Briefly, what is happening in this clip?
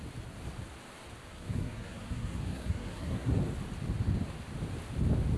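Gusty wind buffeting the camcorder microphone.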